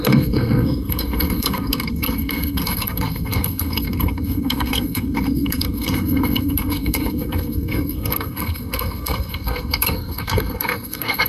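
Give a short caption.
Engine torque mount bolts being worked out by hand, with small metal parts handled.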